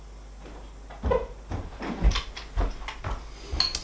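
Footsteps coming closer, about two a second, with a short clink near the end, like a spoon against a bowl.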